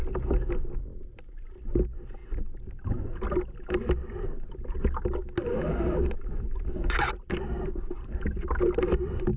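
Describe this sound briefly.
Underwater sound picked up by a spearfisher's camera: a steady deep rumble of water moving against the housing, with bubbling and many scattered clicks and knocks from the diver's gear.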